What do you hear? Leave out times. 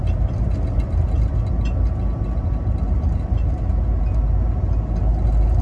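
Semi-truck engine and tyre noise droning steadily, heard from inside the cab while cruising.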